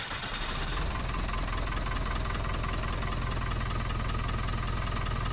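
Old JCB 3 backhoe loader's diesel engine idling steadily just after starting. It settles about a second in, with an even, rapid firing beat.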